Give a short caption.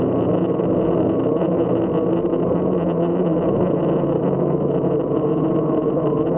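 Multirotor camera drone's electric motors and propellers buzzing steadily in flight, the pitch wavering slightly as the motor speeds adjust.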